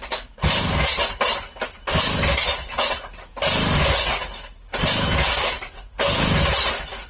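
McCulloch 1-72 two-stroke chainsaw being pull-started: the recoil starter cord is yanked over and over, about one pull every second and a half, each pull turning the engine over with a rattle, but it does not catch.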